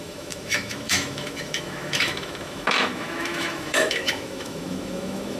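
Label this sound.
HHO generator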